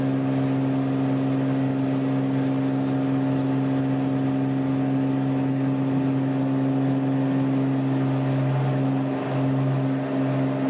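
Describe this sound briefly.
Cirrus light aircraft's piston engine and propeller at takeoff, heard from inside the cockpit as a loud, steady drone.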